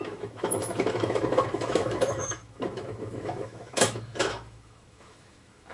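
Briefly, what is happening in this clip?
Steel chains rattling and clinking against a stainless steel stockpot as the pot of Parmesan curds, hung in a hot water bath, is lowered further to bring the curds up to temperature.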